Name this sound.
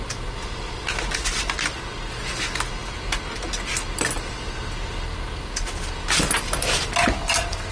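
metal handling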